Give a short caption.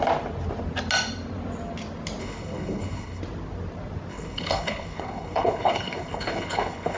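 Phillips screwdriver driving small metal screws into the collar of a pedestal fan's base: irregular metallic clicks and scraping as the screws are turned and tightened.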